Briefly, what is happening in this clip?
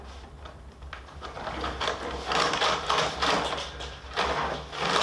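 Rawhide lacing being pulled and dragged through a bison-skin frame drum as it is taken apart.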